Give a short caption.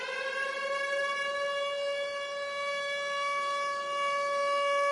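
Civil defense siren of the kind sounded for tornado warnings.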